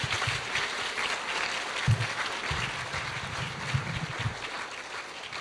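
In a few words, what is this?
applause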